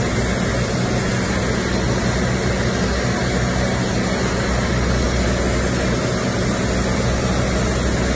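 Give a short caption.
Stick (shielded metal arc) welding on a large steel pipe's girth weld: the arc hisses and crackles steadily without a break. A steady engine hum runs underneath.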